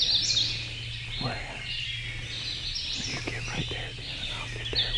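Songbirds singing in woodland: bright, high chirping phrases near the start and again near the end, over a steady low hum.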